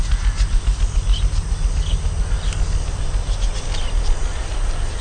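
Woodland ambience: a steady low rumble, with faint short bird chirps and a few light clicks scattered through.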